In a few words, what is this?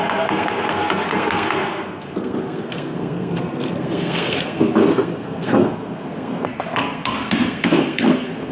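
hammer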